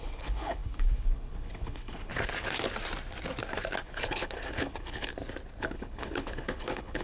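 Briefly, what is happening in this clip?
Trading-card packaging being handled and opened: a cardboard mini-box flap torn and shiny card-pack wrappers crinkled.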